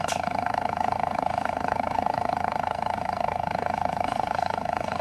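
Hino Rainbow II bus's inline-six diesel idling while the bus stands still, a steady hum heard from inside the cabin, with a short sharp click about half a second in. The steady hum cuts off suddenly near the end.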